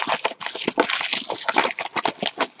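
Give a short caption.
A 2013 Topps Finest Football hobby box being opened and its foil card packs pulled out and handled: bouts of tearing and crinkling with short pauses, and a few sharp knocks of the box on the table.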